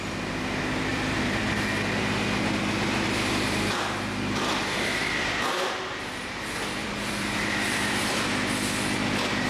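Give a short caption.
A steady low mechanical hum, with a dozen or so sharp knocks and clunks as the SUV's doors are opened and handled.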